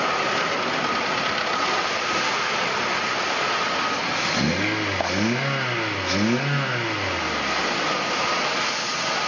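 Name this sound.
car engine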